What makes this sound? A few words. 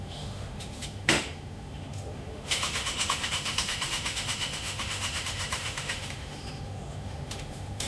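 cocktail shaker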